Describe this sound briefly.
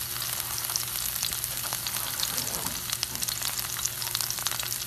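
Vegetables sizzling in hot oil in a wok: a steady frying hiss dotted with small crackles and pops as onion, garlic and Baguio beans (green beans) cook.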